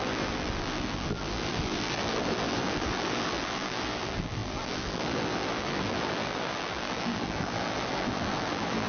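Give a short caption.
Small sea waves breaking and washing up on a sandy beach, a steady surf hiss that swells and eases, with wind buffeting the microphone.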